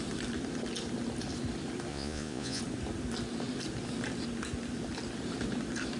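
A person chewing a bite of soft bun close to the microphone: faint, scattered wet mouth clicks and smacks over a steady low hum.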